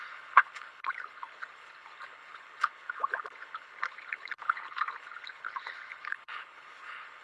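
A javelina (collared peccary) drinking from a water bowl: irregular wet lapping and splashing clicks, with one sharp knock less than half a second in.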